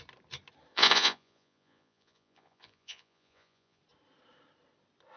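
Metal clicks and clinks from a Master Lock No. 3 laminated steel padlock and its picking tools being handled, with one loud metallic clack about half a second in. Near the end, a short scratchy rattle as the pick works in the keyway.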